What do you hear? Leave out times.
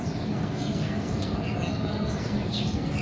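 Small birds chirping repeatedly in short high notes over a steady low hum.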